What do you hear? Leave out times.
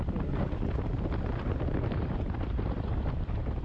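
Wind buffeting the microphone of a motorcycle on the move: a loud, steady rush, with the bike's engine running underneath it.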